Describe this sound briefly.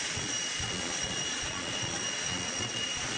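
Jet engines of jet-powered drag vehicles running: a loud, steady roar with a high whine held over it.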